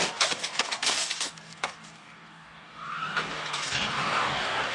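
A quick run of sharp clicks and clatters, then a box truck driving past on the road, its running noise building about halfway through with a low rumble.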